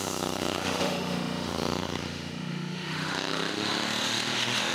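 Honda Africa Twin Adventure Sports motorcycle's parallel-twin engine running on the road through bends. The engine note eases off in the first half, then climbs again as it accelerates.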